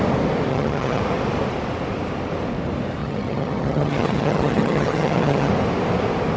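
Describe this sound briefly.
Small sea waves breaking and washing up on a sandy shore.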